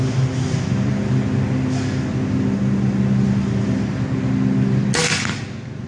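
An Umarex Air Saber pre-charged pneumatic arrow rifle fires a crossbow bolt once, a single sharp crack about four and a half seconds in, followed a third of a second later by a second, fainter crack. A steady low hum runs underneath.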